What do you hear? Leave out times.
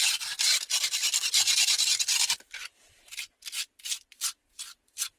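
Trowel scraping and spreading mortar over the bricks of a small stove: a run of short scraping strokes.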